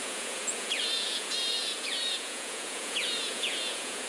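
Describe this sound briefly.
Small birds chirping in short, repeated high trills over a steady hiss of background noise.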